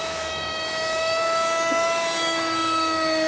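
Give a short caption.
Electric motor and propeller of a foam RC model jet, a 2212 brushless outrunner, whining steadily in flight.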